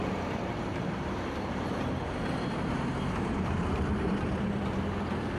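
Steady motor-vehicle noise: an engine running amid road traffic, with no distinct events.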